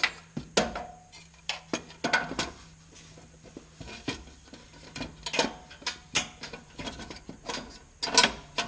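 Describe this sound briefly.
Small metal mounting brackets clinking, tapping and scraping against a car's front sheet metal as they are held up and shifted into place: irregular sharp clicks and knocks.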